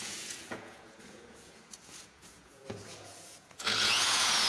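A couple of knocks as a plywood board is shifted, then about four seconds in a corded electric hand drill starts suddenly and bores into the plywood sheet. Its motor whine rises and then falls in pitch.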